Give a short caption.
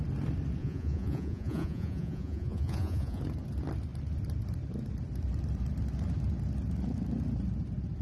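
A procession of motorcycles, mostly big cruisers, rolling past at low speed, many engines running at once.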